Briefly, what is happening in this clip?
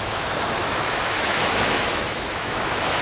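Ocean surf.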